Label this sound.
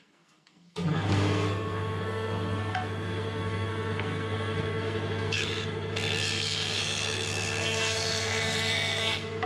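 jointer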